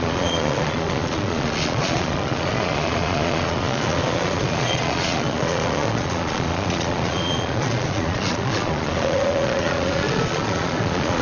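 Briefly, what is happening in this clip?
Steady, loud din of a garment factory floor: many industrial sewing machines running together without pause, with faint voices in the background.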